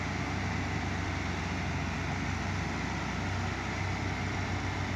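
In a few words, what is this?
tractor engine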